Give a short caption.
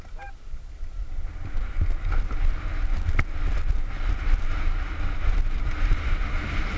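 Wind buffeting a helmet-mounted action camera while a downhill mountain bike rattles over a rough, rocky dirt trail at speed.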